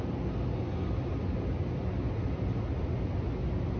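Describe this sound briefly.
PATH rapid-transit train, PA5 cars, running with a steady, loud low rumble in the underground station.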